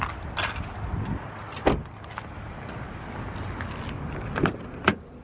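Camera handling noise as the camera rubs against clothing, with scattered sharp clicks and knocks, the loudest about one and a half seconds in and again near the end, over a steady low car rumble.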